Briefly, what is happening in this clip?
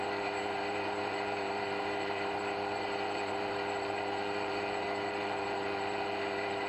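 Electric motor and pusher propeller of an X-UAV Talon model plane running steadily in flight, heard through the onboard camera as a loud whine of several even tones.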